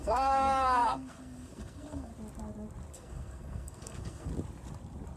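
A man's long, loud shout that rises and falls in pitch near the start, then quieter talk, over a steady low rumble of wind on the microphone and the boat.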